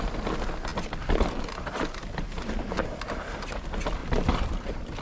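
Full-suspension mountain bike descending a rough trail: tyres rumbling over the ground with a rapid, irregular clatter of knocks from the frame, chain and suspension, and wind buffeting the microphone.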